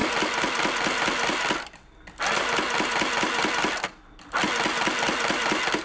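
Electric toy M416 gel blaster firing gel beads on full auto: three bursts of fast, even rattling from its motor-driven gearbox, each under two seconds, with short pauses between.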